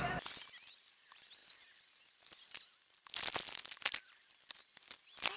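A low steady rumble stops abruptly about half a second in. It is followed by quiet, scattered clicks, crackles and rustling, which come in two clusters in the second half: handling noise as the camera is moved.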